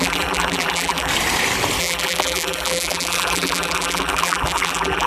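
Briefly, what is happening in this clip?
A dense school of pangasius catfish splashing at the pond surface as they compete for feed, a steady churning of water.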